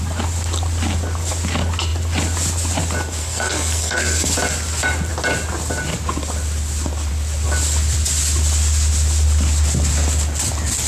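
Horses moving in straw bedding: soft scattered rustles and hoof steps in the straw, over a steady low hum.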